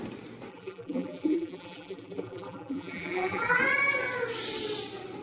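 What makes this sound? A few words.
cry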